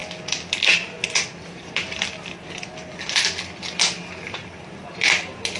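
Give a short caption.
Shells of large shrimp cracking and crackling as they are peeled off by hand: irregular sharp clicks and snaps, a few of them louder.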